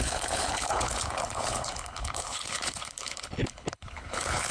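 Disposable plastic glove crinkling and rustling as a gloved hand rummages among salted crabs in a plastic jar of brine, with a short lull a little before the end.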